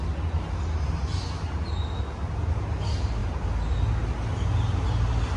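Outdoor park ambience: a steady low rumble with faint, short bird chirps every second or so.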